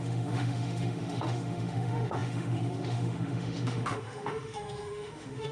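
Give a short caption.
Sliced onions and pork sizzling in hot oil in a wok while a wooden spatula stirs them, knocking against the wok a few sharp times.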